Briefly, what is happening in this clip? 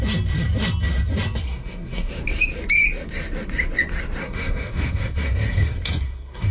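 Hand saw cutting through the wooden wedge and handle end that stick up out of an axe head, trimming them flush, in quick back-and-forth strokes.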